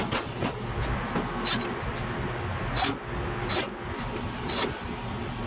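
Sheet-metal top panel of a heat pump's outdoor unit knocking as it is seated, then a cordless drill-driver running in short bursts as it drives the panel screws.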